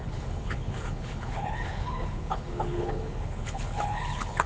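Chickens clucking in short calls, with a few sharp metallic clicks from tools being handled, the loudest near the end.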